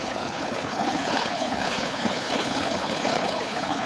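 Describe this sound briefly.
Brass kerosene pressure blowlamp burning with a steady rushing noise, used to shrink the heat-shrink parts of an 11 kV XLPE cable termination.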